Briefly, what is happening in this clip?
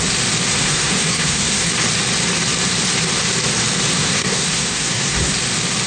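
Sliced onions cooking in a brown sauce in a frying pan, sizzling steadily.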